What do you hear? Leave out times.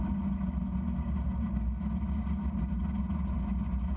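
Drag car's engine idling steadily, heard from inside the cabin, loud and even with only small shifts in pitch.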